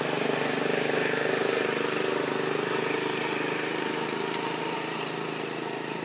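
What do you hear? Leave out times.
An engine passing by.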